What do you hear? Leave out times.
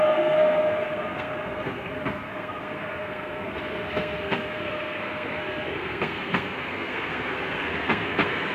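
Pesa Dart (ED161) electric multiple unit passing slowly.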